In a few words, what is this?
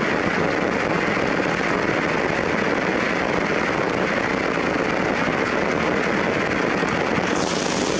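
rain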